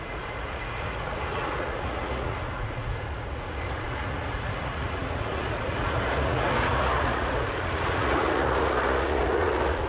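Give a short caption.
Boeing 737-800 jet's twin CFM56-7B turbofan engines at takeoff thrust during the takeoff roll.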